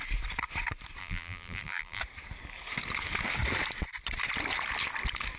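Water rushing and splashing over a GoPro camera riding down a waterslide, with many sharp knocks and bumps against the camera.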